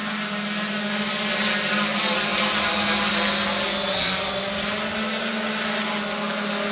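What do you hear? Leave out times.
Multirotor octocopter's electric motors and propellers flying overhead.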